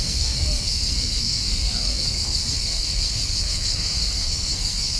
Parque Vale do Silêncio, Lisbon, Portugal - Summer cicadas
High volume cicadas on the park, Church-audio binaurals + zoom H4n